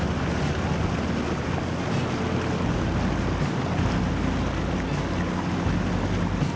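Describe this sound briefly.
Motorboat under way at a steady speed: the engine's drone under water rushing past the hull, with wind buffeting the microphone.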